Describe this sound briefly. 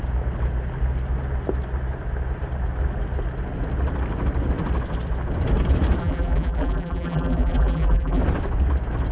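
Vehicle driving on a dirt road off-road.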